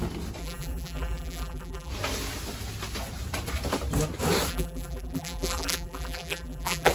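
Large cardboard sheets and boxes being pulled aside and shifted by hand: rustling and scraping with scattered knocks, the loudest a few sharp knocks about six and a half seconds in.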